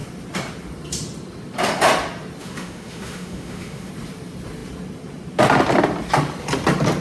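Plastic knocks and clatter of the Jura Z6's coffee grounds container being handled while it is emptied. A few light knocks come in the first two seconds, and a louder run of clatter comes about five and a half seconds in as the container is pushed back into the machine.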